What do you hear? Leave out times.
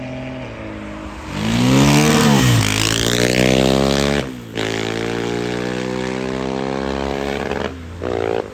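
Several sports cars accelerating hard one after another, BMWs among them. Each engine revs up and drops back at every upshift.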